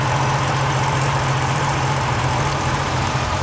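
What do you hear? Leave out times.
Porsche 993 Carrera's air-cooled flat-six idling steadily through its exhaust, with no revs.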